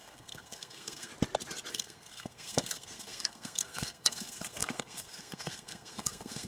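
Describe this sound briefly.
Metal engine parts being handled and fitted: irregular clicks, knocks and rubbing as a crankshaft is set into the cylinder block of a Briggs & Stratton 2 hp engine.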